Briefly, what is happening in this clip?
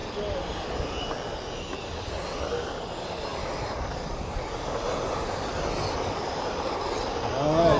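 Electric RC touring cars racing on asphalt: a steady wash of small motor and gear whine with tyre noise, with a few faint rising and falling whines as cars speed up and slow down. Faint voices come and go in the background.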